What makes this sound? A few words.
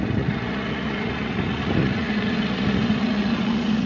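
engine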